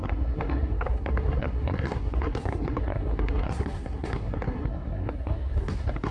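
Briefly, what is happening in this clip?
Aerial fireworks display.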